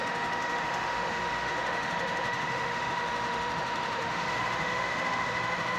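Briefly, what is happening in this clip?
Rolls-Royce Olympus turbojet being turned over by its starter.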